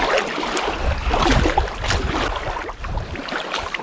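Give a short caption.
Wind buffeting the microphone and small waves lapping at the lake shore, uneven and gusty.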